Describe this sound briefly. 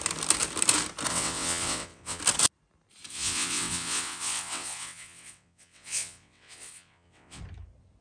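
Stiff paper wrapping crinkling and rustling as it is handled and lifted off clothing in a cardboard box.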